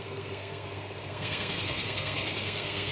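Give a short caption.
Steady low mechanical hum of running machinery in a car repair shop.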